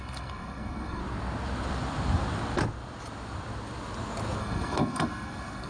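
Mitsubishi Triton pickup doors: a door shutting with one sharp latch bang a little under three seconds in, then two quick latch clicks about a quarter second apart about five seconds in as a door is opened. A steady low background hum runs underneath.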